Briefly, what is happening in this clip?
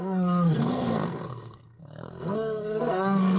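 Male East African lions in a fight standoff.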